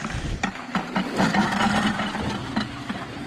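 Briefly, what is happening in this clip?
At a chairlift's top station, a steady machine whine sounds for a while.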